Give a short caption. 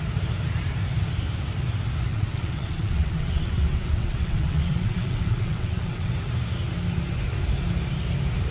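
Steady low rumble, with a few faint, brief high chirps.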